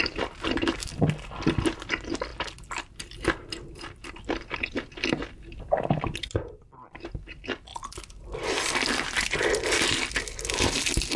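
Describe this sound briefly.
Crisp crunching and chewing of Kyochon Honey Combo honey-glazed fried chicken close to the microphone: rapid crackles of the crust with each bite.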